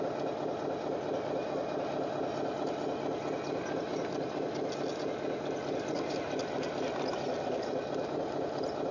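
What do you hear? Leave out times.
Radio-controlled model trucks and construction machines running.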